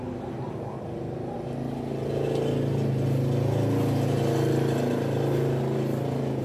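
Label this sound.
vehicle engine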